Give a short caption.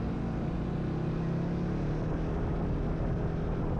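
A vehicle engine running steadily at an even speed with a low, slightly wavering hum, heard while under way.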